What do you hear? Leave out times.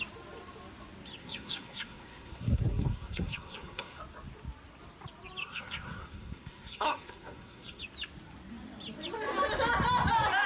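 A hen and a rooster clucking softly while pecking bird seed off bare dirt, with many short clicking pecks in quick clusters.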